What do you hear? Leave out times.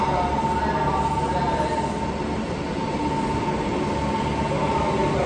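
JR Central 315-series electric multiple unit pulling away from the platform.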